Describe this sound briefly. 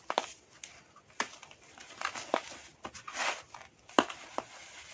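Dry sand being handled by hand.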